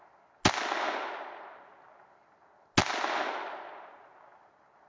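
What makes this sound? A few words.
pistol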